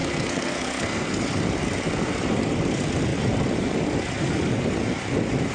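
Two small garden-tractor engines, a John Deere and a Speedex, running hard under load as the two tractors pull against each other on a chain. The engine noise is loud and steady throughout.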